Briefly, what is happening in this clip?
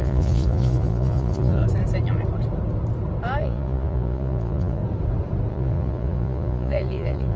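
Steady low road and engine rumble inside a moving car's cabin.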